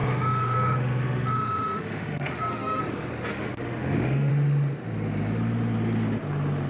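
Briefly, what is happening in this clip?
Diesel engine of heavy earthmoving equipment running steadily.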